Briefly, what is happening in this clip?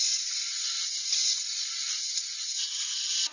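Table saw cutting wood.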